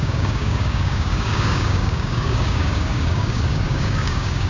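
Motorbike engine running steadily at riding speed, a low rumble with wind buffeting the microphone.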